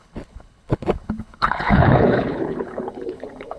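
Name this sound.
water splash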